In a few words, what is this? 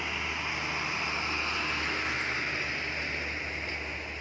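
truck engine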